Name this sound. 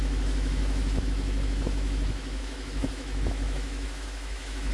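boat engine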